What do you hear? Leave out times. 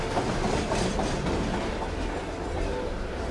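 A passenger train running past at speed, a steady rumble of its wheels with a constant clatter of clicks over the rail joints.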